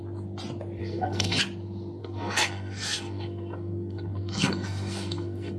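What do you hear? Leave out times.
Chewing, and a plastic spoon scraping and rustling through salad in a paper bowl in a few short bursts, over a steady low hum.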